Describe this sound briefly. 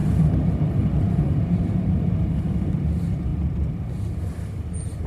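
City bus in motion, heard from on board: steady engine and road rumble.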